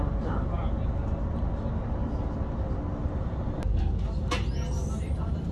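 Bus heard from inside the passenger cabin while driving: a steady low engine drone and road rumble, with a faint steady hum and a couple of short clicks about two-thirds of the way through.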